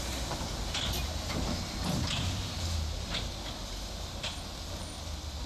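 Hino truck coming down a rough, rutted dirt slope: a steady low engine rumble with several sharp metallic clanks and knocks as the truck jolts over the ruts. The loudest clank comes a little over one and a half seconds in.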